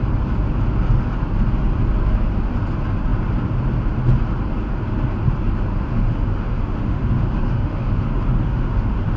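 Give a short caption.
Road noise inside a moving car at highway speed.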